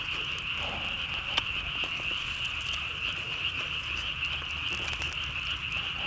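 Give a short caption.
A steady, high, continuous chorus of calling frogs, with a few short light clicks over it.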